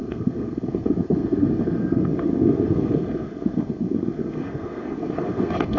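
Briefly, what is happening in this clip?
Skis scraping and hissing through chopped-up, cut-up snow in a run of turns.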